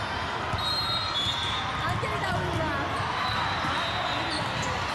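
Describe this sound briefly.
Volleyball hall ambience: many voices talking and calling across a large echoing hall.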